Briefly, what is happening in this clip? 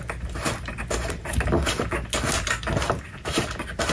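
A socket head screw with washer being turned by hand into a mount on a replica proton pack: faint, irregular scratching and light clicks of fingertips and threads.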